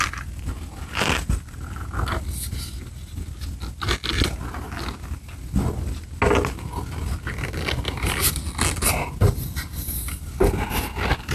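Metal RV awning arm and its fittings clicking, knocking and scraping as they are worked by hand, with a few sharper knocks scattered through, the loudest about a second in and about six seconds in.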